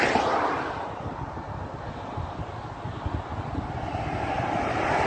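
Wind rushing over the microphone, swelling at the start, easing off in the middle and building again near the end.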